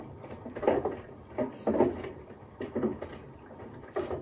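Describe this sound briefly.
Washing machine running.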